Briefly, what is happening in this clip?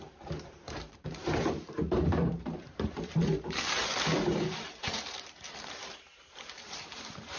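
A cardboard shoebox being handled and opened, with tissue paper rustling and crinkling as a shoe is lifted out; irregular handling noise.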